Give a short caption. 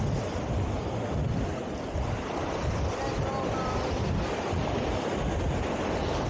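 Wind buffeting the microphone in irregular gusts over a steady wash of ocean surf.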